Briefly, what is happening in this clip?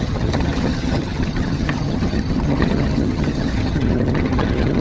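Mountain bike riding down a dirt trail.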